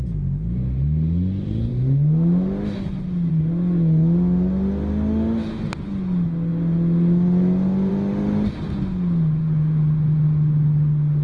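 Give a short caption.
Mitsubishi Lancer Evolution VIII FQ-340's turbocharged 2.0-litre four-cylinder, heard from inside the cabin, accelerating away through the gears.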